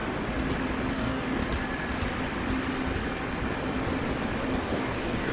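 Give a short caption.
Taiwan Railway's Formosa Moving (鳴日號) tourist train running through the station.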